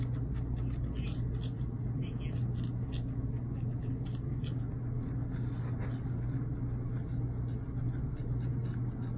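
Steady low hum with faint short ticks scattered over it.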